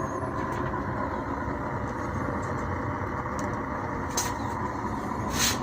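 Gravity-fed pellet burner on a Viadrus boiler running: a steady rushing noise from the burning unit, with two brief sharp ticks in the second half.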